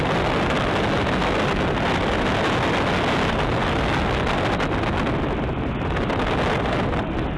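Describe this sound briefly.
Motorboat engine running steadily under way, loud and constant, with wind buffeting the microphone.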